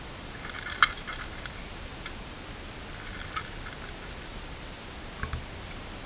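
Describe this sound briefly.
Steady underwater hiss picked up by a towed underwater camera on a trolling line, with scattered faint clicks and ticks.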